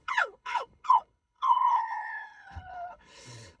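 A dog whimpering: four short, high cries falling steeply in pitch in quick succession, then one long whine sliding slowly down, followed by a short hiss.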